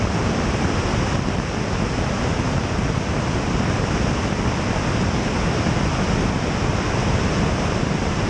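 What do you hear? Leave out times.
Loud, steady rush of airflow buffeting a camera mounted outside on the tail of a Piper Tomahawk in flight, with no changes.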